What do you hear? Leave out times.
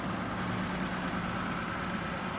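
Diesel engine of a Gradall G3WD wheeled excavator running steadily.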